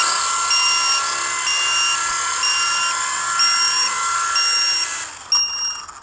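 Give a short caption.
WLtoys V912 RC helicopter's electric rotor motor whining, its pitch wavering as it flies in close.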